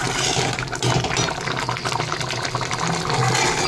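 Thick tomato chutney bubbling and simmering in a kadai, with two sharp knocks of the spatula against the pan about a second in.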